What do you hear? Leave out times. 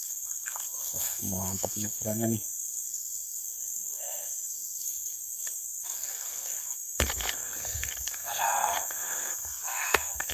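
A steady chorus of forest insects: a continuous high-pitched buzz in two pitches that holds unchanged throughout.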